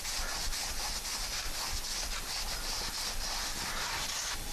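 A cloth damp with isopropyl alcohol rubbed over the face of a new DBA 4000-series T3 brake rotor in quick repeated strokes, wiping off fingerprints and residue before the wheel goes back on.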